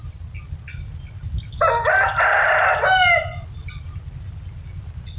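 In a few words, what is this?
rooster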